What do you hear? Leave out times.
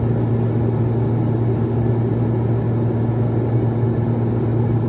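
Steady drone of the Beechcraft 1900D's Pratt & Whitney PT6A turboprop engine and four-bladed propeller, heard from inside the cabin. A strong, unchanging low propeller tone sits over engine and air noise.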